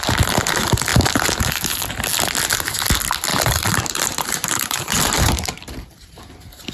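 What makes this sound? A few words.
pack wrapper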